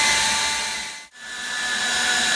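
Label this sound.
leaf blower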